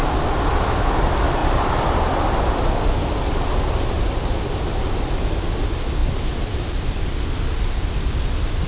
Rue de l'Arnière, Orgerus, France - winter mood
At that time the fields and trees are naked we are in an acoustic free field, the sound can be heard from far away.